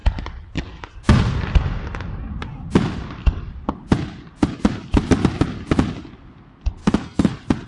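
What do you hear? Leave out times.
Aerial fireworks shells bursting in a dense, rapid series of sharp bangs.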